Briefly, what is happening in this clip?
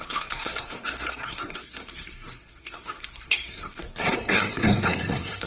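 Piglet suckling hard on a milk bottle's teat, making quick, irregular wet smacking and clicking sounds.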